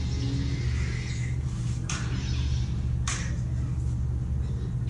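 Combat lightsaber blades striking each other twice, sharp cracks about two seconds in and again a second later, over a steady low hum.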